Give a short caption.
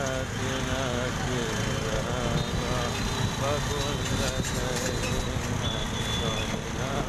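Dense, slow city traffic heard from among the vehicles: a steady low rumble of motorcycle, auto-rickshaw and bus engines with road noise.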